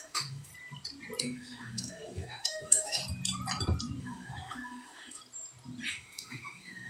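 A person chewing food with an open mouth, with wet smacks and small irregular clicks while eating by hand.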